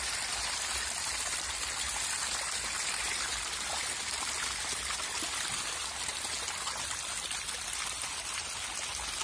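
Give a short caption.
A dense crowd of hybrid magur catfish thrashing and splashing at the surface of shallow water as they feed: a steady mass of many small splashes and water patter.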